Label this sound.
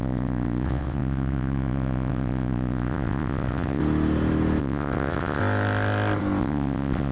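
motorcycle engine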